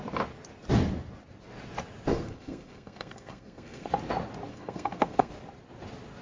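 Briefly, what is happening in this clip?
Handling noise from an ILIFE B5 Max robot vacuum's plastic body and battery pack as the cylindrical battery is fitted into its bay: irregular knocks, clicks and rustling.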